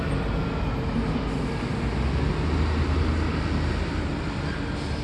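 Heavy road traffic with container trucks: a steady roar of passing vehicles, with a deep engine rumble swelling about two seconds in and easing off a couple of seconds later as a heavy truck goes by.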